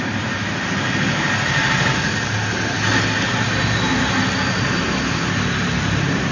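Steady rushing background noise with a faint low hum, with no distinct paper crinkles or clicks standing out.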